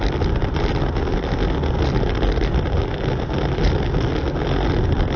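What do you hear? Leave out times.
Steady rush of wind buffeting a bicycle-mounted camera's microphone while riding at about 20 mph, with quick uneven gusts.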